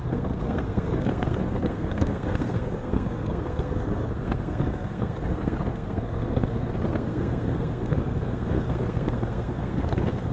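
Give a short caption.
Vespa Primavera scooter running at a steady cruising speed on the road, its engine hum mixed with wind rushing over the microphone mounted behind the windshield.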